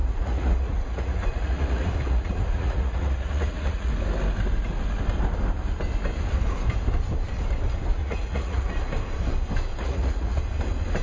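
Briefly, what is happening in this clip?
Cars of a double-stack intermodal freight train rolling steadily past: a continuous rumble of steel wheels on rail with clickety-clack from the wheels.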